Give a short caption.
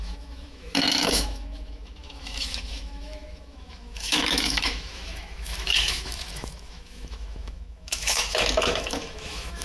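A hand tool rasping back and forth on a pipe or fitting in quick, even strokes, in the manner of sawing or filing. A few separate knocks come first.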